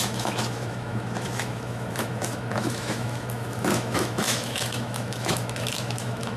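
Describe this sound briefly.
Packing tape on a cardboard parcel being slit with a plastic safety box cutter and pulled apart: irregular short scrapes, crinkles and tearing.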